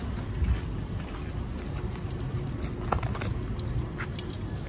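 City street noise: a steady low rumble of road traffic, with scattered light clicks and taps.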